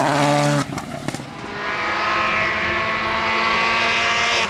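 Turbocharged four-cylinder rally car engines at full throttle. The first car passes close and its note drops as it goes by, then cuts off with a few sharp cracks about a second in. A second rally car is then heard coming on, its engine growing louder and then holding a steady note.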